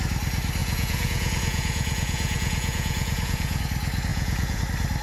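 2009 Victory Hammer S motorcycle's 106-cubic-inch V-twin engine idling with a steady, even pulse.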